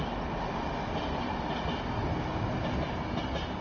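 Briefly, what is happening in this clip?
Diesel-hauled Enterprise passenger train (Irish Rail 201 Class locomotive with coaches) running over a concrete viaduct.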